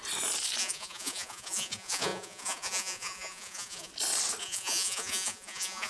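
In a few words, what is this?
eating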